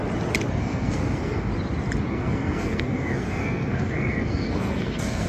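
Cat eating raw chicken, with a few sharp clicks of chewing, over a steady outdoor background hiss. A few faint, short high chirps come around the middle.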